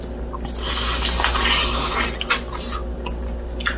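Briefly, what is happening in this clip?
Close-miked chewing of a sticky, sauced chicken drumstick: faint wet mouth smacks and small clicks throughout.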